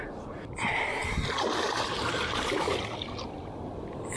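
Water splashing and sloshing as a hooked shark thrashes at the surface beside a small boat, in several irregular surges, loudest around the middle.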